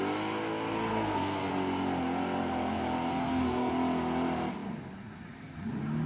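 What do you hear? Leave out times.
Old Chevy pickup truck's engine revving hard as it drives through a mud bog pit, its pitch rising and falling with the throttle.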